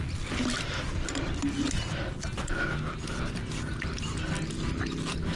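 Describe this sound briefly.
Pliers gripping and working at the fittings of a buried water pipe in a wet trench: irregular metal clicks and scrapes over a low rumble.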